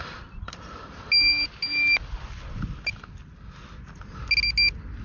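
Handheld metal-detecting pinpointer beeping as it finds metal in the dig hole. There are two short beeps about a second in, then near the end a quick run of beeps that runs into a steady tone as the probe closes on the buried object. A few faint knocks from digging sit underneath.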